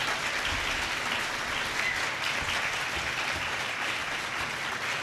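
Audience applauding steadily, a room full of people clapping as the panel discussion closes.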